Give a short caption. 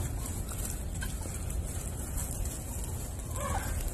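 Backyard chickens clucking and calling now and then over a steady high-pitched hiss.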